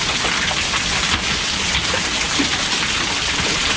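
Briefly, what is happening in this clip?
Heavy rain mixed with hail pouring onto a paved driveway: a steady downpour hiss with a few sharper ticks scattered through it.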